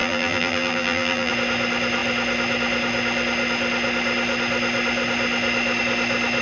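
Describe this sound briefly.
Seagate ST-212 MFM hard drive running with its cover off during a seek test: a steady spindle whine with several fixed tones, under the fast, even chatter of the stepper-motor actuator moving the heads across the tracks. The drive is ruined and can no longer store data.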